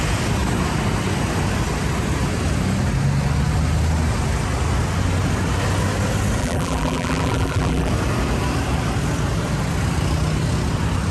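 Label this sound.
traffic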